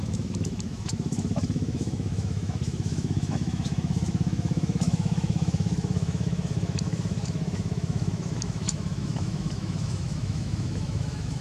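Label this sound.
motor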